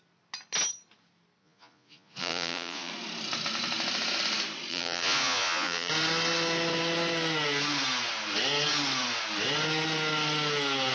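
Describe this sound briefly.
A few tool clicks.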